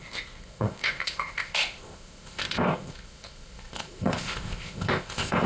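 Clatter of dishes and other household objects being handled: irregular sharp knocks and clinks, several in quick succession.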